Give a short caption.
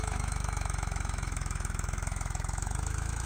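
Massey Ferguson tractor's diesel engine running; its sound drops away and comes back several times.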